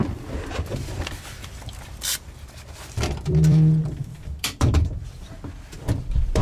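Scattered clicks and knocks of toggle switches and handling in a light aircraft's cockpit, the pre-start switch setting before the engine is cranked, with a short low hum near the middle.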